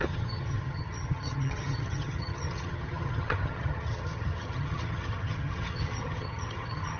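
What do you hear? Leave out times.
A few light sharp clicks and taps over a steady low hum.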